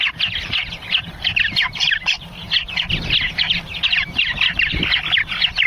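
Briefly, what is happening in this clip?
Purple martins chattering inside a nesting gourd: a dense, rapid run of short chirps and squawks.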